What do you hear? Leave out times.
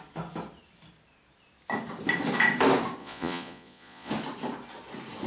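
Metal parts of a homemade wood gasifier burner being handled at its top: short knocks and clanks.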